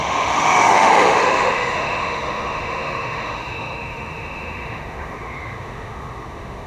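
Arrma Typhon 3S BLX RC buggy's brushless motor and drivetrain whining at full throttle, at about 68 mph. It passes close by about half a second in, then fades away down the road as its high whine slides down in pitch.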